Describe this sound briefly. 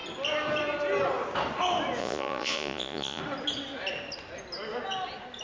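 Basketball bouncing on a hardwood gym floor during live play, with players' shouts and short high sneaker squeaks, all echoing in the gym.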